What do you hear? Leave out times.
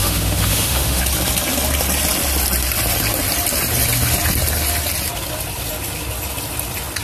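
Water splashing steadily from a concrete wall fountain into its basin.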